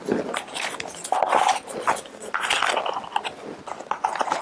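Paper packaging and a small jewellery box being handled during unboxing: irregular crinkling and rustling, with a few sharp clicks and taps of the box.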